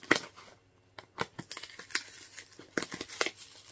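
A sellotaped cardboard parcel being torn and picked open by hand: a run of short, irregular rips and crinkles of tape and packaging.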